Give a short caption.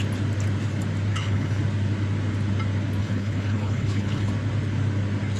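Wooden spoon and fork clicking and tapping against a glass plate of soupy food, with wet, squishy eating sounds, many small clicks throughout, over a steady low hum and hiss that is the loudest thing.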